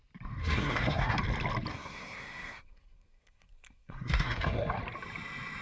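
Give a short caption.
Scuba regulator breathing underwater: loud rushes of exhaled bubbles.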